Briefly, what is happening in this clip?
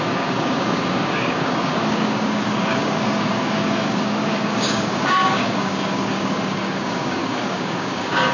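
A fire engine's pump runs steadily under the hiss of water from a fire hose being played on a burnt-out boat.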